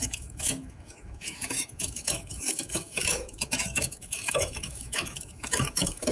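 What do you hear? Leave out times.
Rusty pressed-steel parts of a 1956 Tonka toy truck clicking, clinking and scraping against each other and the bench as they are handled and pried at with a flathead screwdriver. There are two long runs of quick metallic clicks and scratching.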